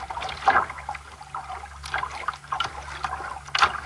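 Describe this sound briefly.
Water splashing and slapping against the hull of a small sailing dinghy under way, in quick, irregular splashes over a steady low rumble.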